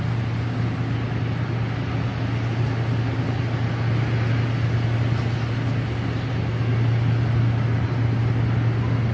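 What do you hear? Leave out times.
Diesel locomotive approaching along the track, its engine drone growing steadily louder.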